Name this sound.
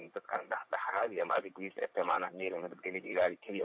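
speech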